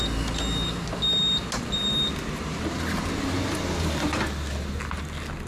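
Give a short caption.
Honda Super Cub C125's air-cooled single-cylinder engine running on the road, its note rising and falling with speed.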